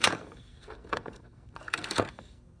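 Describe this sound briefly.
Brass adapter fittings and hoses clicking and knocking against a plastic fuel-pressure test kit case as it is rummaged through.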